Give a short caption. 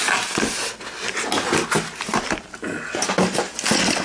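Wrapped Panini Prizm hockey card packs and their cardboard boxes being handled as the boxes are emptied and the packs stacked.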